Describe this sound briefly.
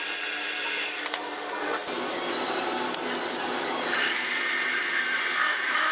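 Small metal lathe running while a twist drill in the tailstock chuck drills into a spinning brass bar, boring out a steam-engine cylinder.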